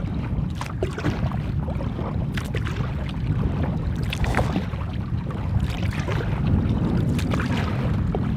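Kayak being paddled on choppy water, with irregular splashes and drips from the paddle strokes and small waves against the hull. Wind rumbles on the microphone throughout.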